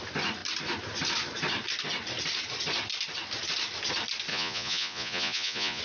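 Old Ruston diesel engine running steadily, its exhaust beating in an even rhythm of about three to four chuffs a second.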